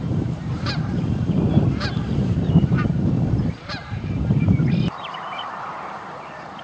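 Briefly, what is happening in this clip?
Geese honking in short repeated calls.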